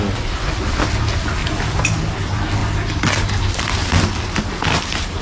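Several sharp knocks and bumps in the second half, over a steady low hum.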